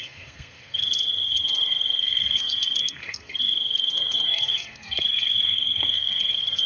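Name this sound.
insect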